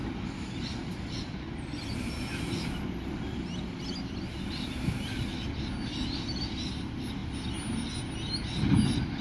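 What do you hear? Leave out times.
Distant front-loader garbage truck engine running steadily as it works a bin with its hydraulic forks, with a few dull thumps and knocks.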